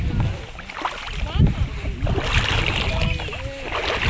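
Wind rumbling on the microphone and gentle lapping of shallow seawater, with faint distant voices.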